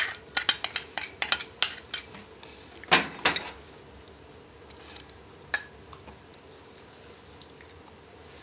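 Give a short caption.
Bowls and utensils clinking and knocking as the grape, chili and garlic mixture is put into a dish.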